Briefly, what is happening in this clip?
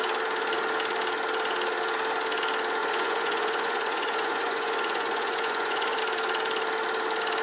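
Film projector running steadily: an even mechanical whir with a constant hum, unchanging throughout.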